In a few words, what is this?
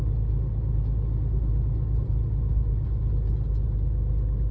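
truck engine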